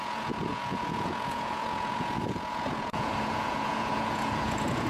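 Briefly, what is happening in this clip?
Machinery of a concrete wall pour: a concrete pump truck's engine and a backpack concrete vibrator's small gasoline engine running steadily, a constant drone with a steady whine, with irregular low thuds as concrete is pumped into the aluminium wall forms.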